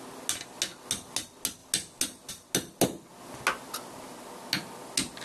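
Small hammer tapping a pin punch to drive the hammer pin out of an AR-15 lower receiver. About half a second in come ten sharp taps in quick succession, roughly four a second, followed by a few more spaced-out taps.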